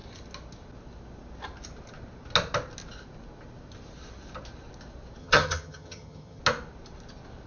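Sharp plastic clicks and knocks as the extruder unit's plastic housing is worked by hand back into the 3D printer's toolhead: a double click about two seconds in, another about five seconds in and a single one about a second later, with fainter ticks between.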